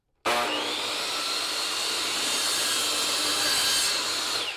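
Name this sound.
miter saw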